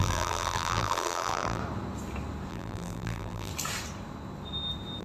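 Handheld power drill running, with one loud burst of about a second and a half near the start, then a short brief burst about two seconds later.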